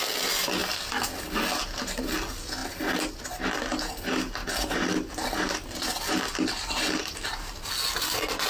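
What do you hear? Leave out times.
A person biting into and chewing a large chunk of crumbly white ice, with crisp crunching.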